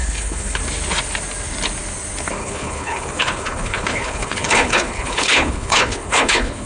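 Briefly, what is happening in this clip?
Footsteps crunching on railway track ballast.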